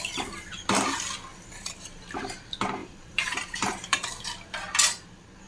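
Metal spoon stirring millet in water in a stainless-steel kadhai, scraping and clinking against the pan in irregular strokes that stop about five seconds in.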